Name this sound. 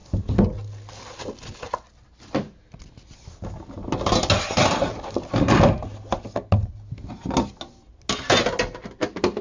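plastic wrap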